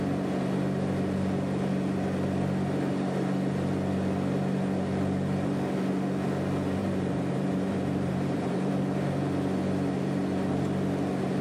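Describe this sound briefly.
Twin engines and propellers of a Cessna 421 (geared, turbocharged six-cylinder Continentals) heard from inside the cabin in flight.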